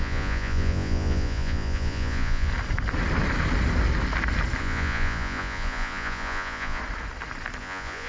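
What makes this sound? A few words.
wind noise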